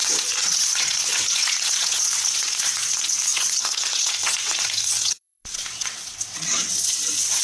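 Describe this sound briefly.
Rohu fish roe cakes sizzling in hot oil in an iron kadai, with scattered crackles.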